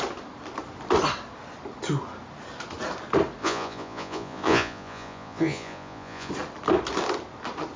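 A man grunting and breathing hard with effort through burpee reps, about once a second, with soft thuds of his hands and feet landing on foam floor mats.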